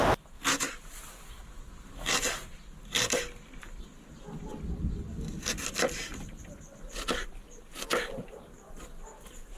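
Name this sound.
knife chopping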